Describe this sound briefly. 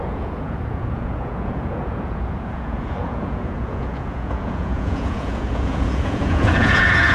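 Dutch NS intercity electric train passing on the track.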